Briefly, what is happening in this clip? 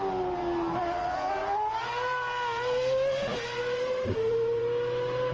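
Ferrari F10 Formula One car's 2.4-litre V8 engine at high revs.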